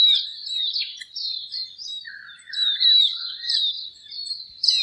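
Birdsong: small birds chirping and twittering in quick, high notes, with a lower warbling phrase around the middle.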